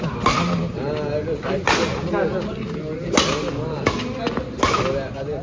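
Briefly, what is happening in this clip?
Badminton rackets striking the shuttlecock in a doubles rally.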